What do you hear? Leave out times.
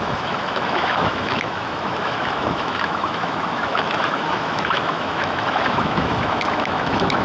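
Choppy water washing and splashing against a sailing kayak's hull, with wind buffeting the microphone.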